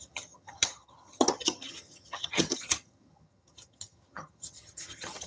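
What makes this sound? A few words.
rustling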